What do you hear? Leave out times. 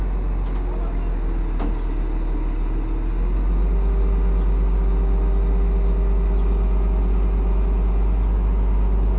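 Diesel engine of a truck-mounted crane running under load as it hoists a backhoe loader.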